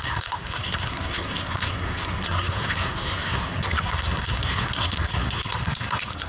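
Plastic wiring-harness connectors being handled and pushed onto fuel injectors, giving irregular small clicks and rattles, over a steady low hum.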